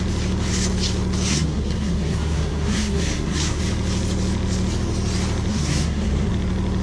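Ski-Doo Skandic 900 ACE snowmobile's three-cylinder four-stroke engine idling steadily while stationary. Over the idle come a few soft scrubbing strokes as a gloved hand rubs snow across the wet seat.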